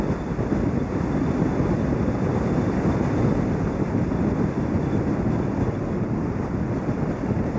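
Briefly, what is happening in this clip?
Steady wind and road noise of a car driving, picked up by an outside camera.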